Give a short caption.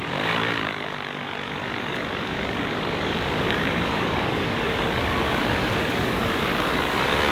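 Electric hovercraft's brushless motors and 3D-printed compression propellers spinning up.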